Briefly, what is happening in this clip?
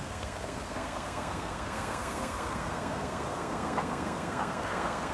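Vehicle and street noise on a snowy road.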